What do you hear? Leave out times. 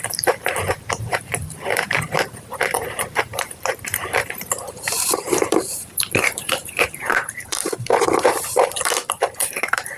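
Slate pencils being bitten off and chewed: a steady run of sharp, dry crunches and small snapping clicks, one after another.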